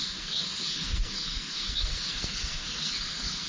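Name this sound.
cordless drill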